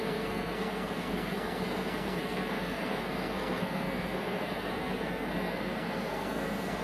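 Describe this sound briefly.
Feed mixer truck running and unloading feed through its side discharge conveyor: a steady mechanical drone with a low hum.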